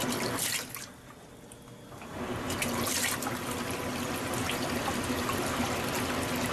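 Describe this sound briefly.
Panasonic top-loading washing machine washing on its Super Delicate cycle.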